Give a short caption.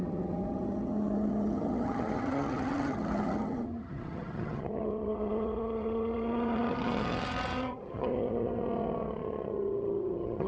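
A 2014 Nissan GT-R's twin-turbo V6 accelerating hard.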